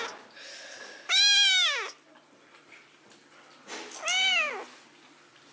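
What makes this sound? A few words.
kitten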